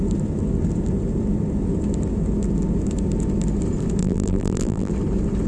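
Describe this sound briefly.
Airbus A320neo heard from inside the cabin during its take-off roll: the engines run at take-off thrust with a loud, steady rumble.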